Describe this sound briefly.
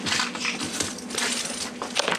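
Plumbing pipes straining after a toilet flush: a dense, irregular clatter of metallic rattles and knocks.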